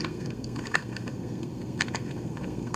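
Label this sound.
plastic pieces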